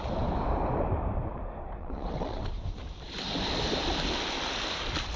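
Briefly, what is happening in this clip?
Wind gusting on the microphone over waves washing in, a loud, continuous rush with a heavy low rumble.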